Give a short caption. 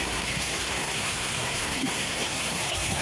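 Small hillside stream trickling steadily, with a few faint ticks.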